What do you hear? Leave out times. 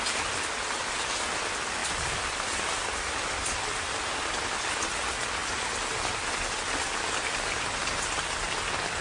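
Steady rain falling on wet concrete, with scattered sharp drips.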